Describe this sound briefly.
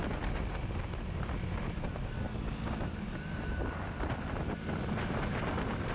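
Wind buffeting the microphone of a motorcycle-mounted camera at about 60 km/h, a loud steady rush with constant flutter, over the motorcycle's engine running.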